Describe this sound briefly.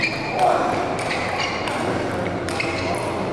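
Table tennis rally: the celluloid ball clicks sharply off bats and table in quick, irregular succession, each hit ringing with a short high ping.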